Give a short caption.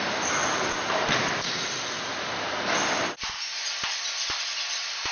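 Steady recording hiss in a gym.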